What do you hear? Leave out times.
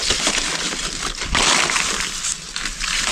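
Dry leaf litter rustling and crackling as a hand pushes through it and a knife cuts a mushroom out of the forest floor. The rustles come irregularly.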